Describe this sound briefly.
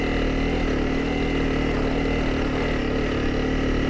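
Honda CRF300 Rally's single-cylinder engine running steadily while the bike cruises at about 20 km/h.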